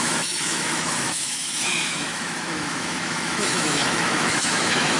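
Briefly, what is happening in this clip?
Paper tube making machine running steadily: a loud, even hiss-like factory noise with faint knocks.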